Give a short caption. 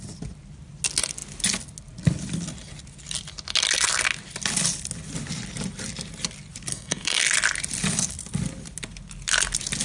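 Hands snapping and crushing a brittle rose and leaves made of a chalky craft material into flakes. Separate sharp cracks and crunches come first.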